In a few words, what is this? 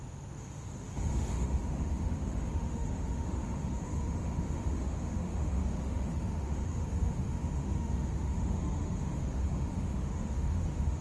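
machinery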